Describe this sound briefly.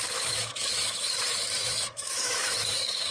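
A wood lathe spins a redwood vase blank while a turning tool cuts it: a rasping hiss of shavings tearing off over a steady motor hum. The cut breaks off again and again for a moment as the tool lifts.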